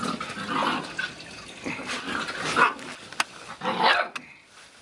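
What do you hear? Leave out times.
Puppies playing, giving many short yaps and whines.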